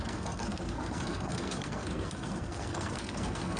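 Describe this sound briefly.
A harness horse's hooves clip-clopping on a sealed road as it pulls a hundred-year-old buggy, over a steady rumble of the buggy's wheels on the road.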